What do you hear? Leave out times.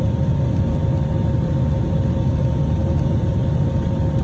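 Cabin noise inside a jet airliner climbing after takeoff: a steady low rumble of the engines and airflow, with a constant hum running through it.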